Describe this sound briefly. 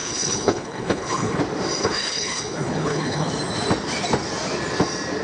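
Class 377 Electrostar electric multiple unit pulling away and gathering speed, growing louder. Wheels clack sharply over rail joints and pointwork, more and more often, with high-pitched wheel squeal over a faint rising whine.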